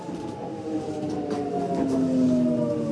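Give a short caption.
Kintetsu 1259 series train's Hitachi GTO-VVVF inverter and traction motors under way: loud wheel-on-rail rolling noise.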